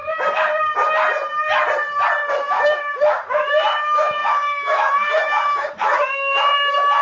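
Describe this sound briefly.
A white husky and two other dogs howling together in long, overlapping held howls, with short barks and yips breaking in throughout.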